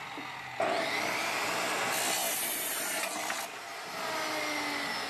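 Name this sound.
chop saw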